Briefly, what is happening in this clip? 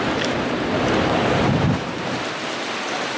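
Wind buffeting the microphone.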